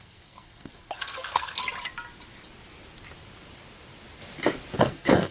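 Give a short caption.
Coconut halves scraped on a hand coconut scraper.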